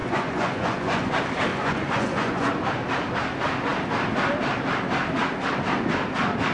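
Steam train running at speed: the locomotive's exhaust beats in a fast, even rhythm of about four chuffs a second over the running noise of the carriage wheels on the rails, heard from a carriage window.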